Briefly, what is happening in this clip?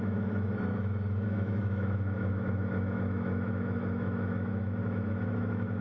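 DJI F330 Flame Wheel quadcopter's brushless motors and propellers humming steadily in flight, heard from a camera mounted on the frame.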